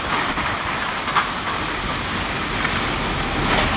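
Steady rush of hurricane wind and rain around a vehicle driving on wet streets, with short louder bursts about a second in and near the end.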